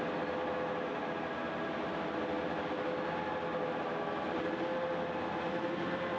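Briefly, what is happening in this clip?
Vintage EMD-engined diesel-electric locomotives, Victorian Railways S303 leading, working hard as they drag a loaded grain train up a steep grade at a crawl, close to stalling.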